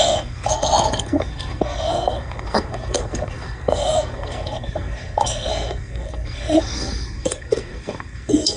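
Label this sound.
drinking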